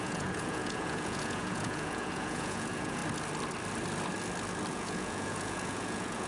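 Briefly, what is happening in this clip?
CTM40C rebar threading machine running, its chaser die head cutting a parallel thread onto a steel rebar: a loud, steady mechanical grinding with a constant whine.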